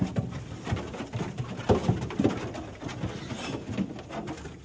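A group of piglets grunting: many short, low grunts overlapping irregularly, a few louder ones about two seconds in.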